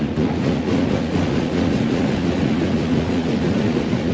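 Loud, steady crowd noise from spectators at a basketball game, heard as a dense rumbling din.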